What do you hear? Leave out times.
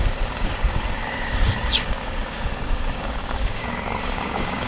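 Motorcycle riding along, its engine running under heavy wind noise buffeting the microphone.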